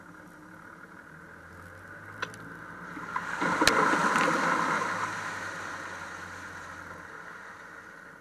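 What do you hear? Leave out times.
Toyota Land Cruiser engine running steadily at low speed over a rough dirt track, picked up by a camera on the outside of the body.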